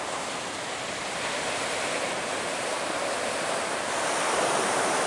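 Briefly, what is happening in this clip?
Surf breaking on the beach, with wind buffeting the microphone: a steady rushing noise that swells and eases.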